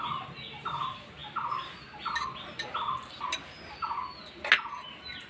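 A small animal chirping over and over, short calls about one every three quarters of a second, each falling slightly in pitch. One sharp click sounds a little before the end.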